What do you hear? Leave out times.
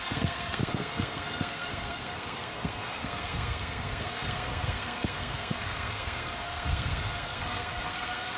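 Small multirotor drone hovering overhead, its propellers giving several steady whining tones that grow slightly louder.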